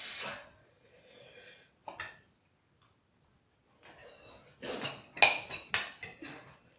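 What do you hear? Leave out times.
Eating noises at a table: a cluster of sharp clicks and short scrapes from forks and spoons against ceramic bowls.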